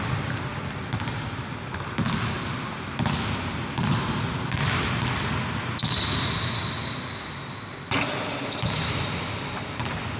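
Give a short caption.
A basketball being dribbled on a hardwood court, a steady run of sharp bounces that echo in a large empty arena. There are a few short high squeaks from sneakers on the floor.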